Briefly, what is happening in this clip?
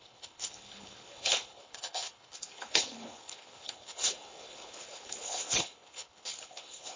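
Yellow slime being squeezed and pressed by hand, giving many sharp crackling pops and clicks.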